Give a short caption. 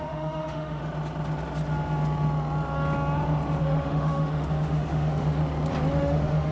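Vehicle engine running steadily.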